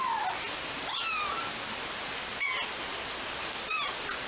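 19-day-old kittens mewing: four short, thin, high calls a second or so apart, the first sliding down in pitch.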